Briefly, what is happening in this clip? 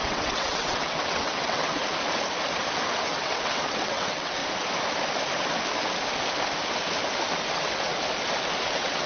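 Shallow stream flowing and rippling around a tree trunk standing in the water: a steady, even rush of running water.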